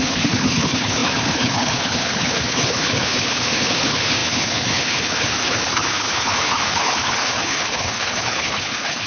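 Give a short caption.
Spring water spilling from a rock face and splashing over stones: a steady rushing close to the microphone.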